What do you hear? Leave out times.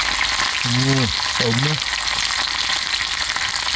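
Thick wagyu steak sizzling on a grill grate over a campfire: a steady frying hiss with a few sharp crackles.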